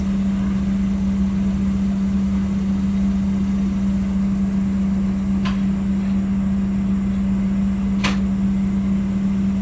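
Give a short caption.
Steady machine hum holding one low pitch.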